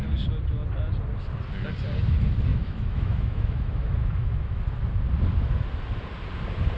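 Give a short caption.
Wind buffeting the action camera's microphone in flight on a tandem paraglider.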